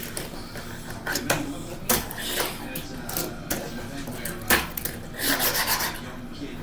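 Fingerboard rolling and scraping on a wooden board, with several sharp clacks as it hits the wood, the loudest nearly four and a half seconds in.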